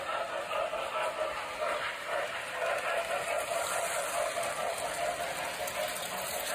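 Tinplate toy trains running on three-rail tubular track: a steady rolling clatter of metal wheels on the rails with a continuous mechanical whir.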